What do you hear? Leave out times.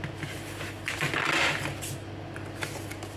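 Oracle cards being handled on a tabletop: light clicks and taps as cards are picked from a spread deck and laid down.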